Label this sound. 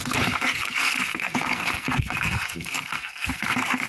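fishing net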